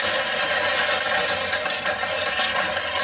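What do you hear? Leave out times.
Battery-powered puppy-race toy running: its small motor and moving plastic stairs make a rapid, continuous clicking and rattling as the plastic puppies climb.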